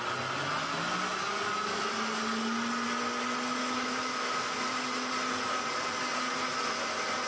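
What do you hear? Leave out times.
Blender running, grinding peanuts with a little grapeseed oil into a peanut creamer.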